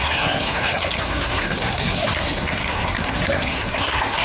Court-St.-Étienne, Belgique - The Thyle river
The Thyle river, on a quiet rural place.
Court-St.-Étienne, Belgium